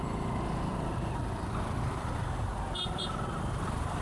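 Small single-cylinder motorcycle engine running at low speed among other motorbikes and cars in slow traffic, a steady low rumble. A brief high-pitched sound comes about three seconds in.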